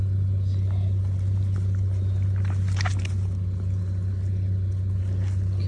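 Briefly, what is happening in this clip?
A steady low drone of an idling engine runs throughout.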